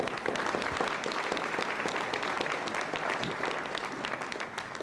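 Audience applauding: a dense patter of many hands clapping that starts suddenly and fades out near the end.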